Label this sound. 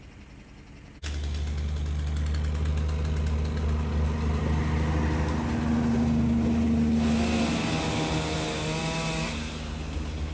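chainsaw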